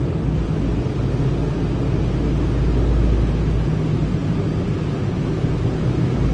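Chevrolet Silverado flatbed work truck's engine running as the truck rolls slowly in, a steady low rumble under an even hiss.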